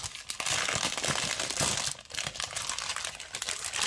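Clear plastic packaging around a pack of scrapbook paper crinkling and rustling as it is handled and opened, in irregular bursts that are loudest in the first half.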